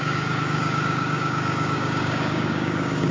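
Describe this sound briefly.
Cummins turbo-diesel pickup engine idling steadily just after a cold start in below-zero temperatures, with the exhaust steaming.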